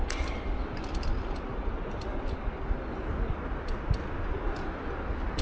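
Bicycle rolling over stone paving: a steady low rumble with scattered rattling clicks, and a cluster of clicks near the end as it rides onto cobblestones.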